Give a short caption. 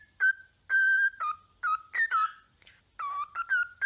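Cockatiel whistling a string of short, clear notes, several of them sliding upward.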